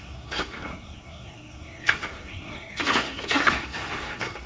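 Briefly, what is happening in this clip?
Clicks and clatter of an RV roll-out awning's metal support arm being unlatched and adjusted for retracting: a few sharp knocks.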